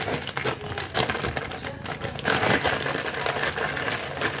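Clear plastic wrapping crinkling as it is handled, a rapid, irregular run of crackles.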